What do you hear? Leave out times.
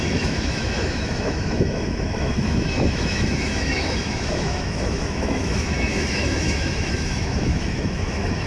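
Covered grain hopper cars of a freight train rolling past close by: a steady, low rumble of steel wheels on the rails.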